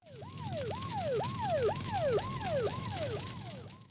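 Ambulance siren yelping: about two cycles a second, each leaping up to a high note and sliding back down, over steady street and traffic noise.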